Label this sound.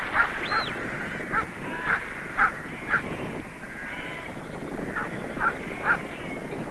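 dog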